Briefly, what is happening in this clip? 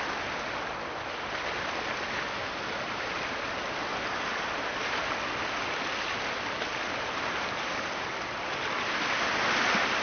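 Waves washing along the shore.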